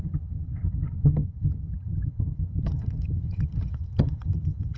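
Wind buffeting the microphone on a kayak, and from about three seconds in a hooked ladyfish leaping and thrashing at the surface beside the boat, a quick run of sharp splashes and slaps.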